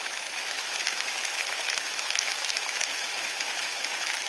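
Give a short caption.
Steady rain falling on a carpet of wet fallen leaves: an even hiss full of small, irregular drop ticks.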